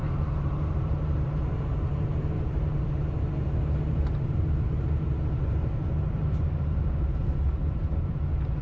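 Volvo B9R coach cruising at a steady speed, heard from inside the passenger cabin: an unchanging low drone from its rear-mounted six-cylinder diesel engine, with several steady tones and the hiss of tyres on the road.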